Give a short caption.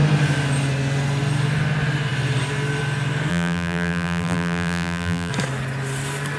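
Snowmobile engine running steadily, slowly fading.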